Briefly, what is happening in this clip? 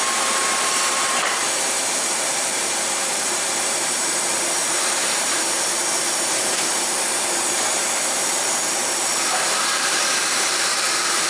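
DMG Mori Seiki DMU 50 five-axis machining center running, its spindle turning at about 3,800 RPM with a steady hiss and faint hum, while the tilting rotary table moves between positions.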